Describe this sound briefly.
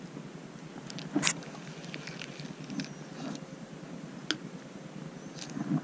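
Handling noise from a spinning rod and reel: a few sharp clicks and soft knocks over a faint steady hiss.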